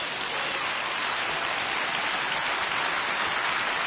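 Large congregation applauding steadily, a dense even clatter of many hands.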